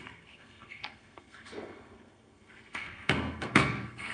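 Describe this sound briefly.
Handling noises from a handheld moisture meter, its cable and its steel probe: light rustles and clicks.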